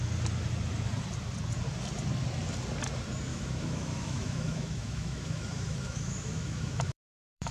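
Steady low outdoor rumble with a few light clicks scattered through it; the sound cuts out completely for about half a second near the end.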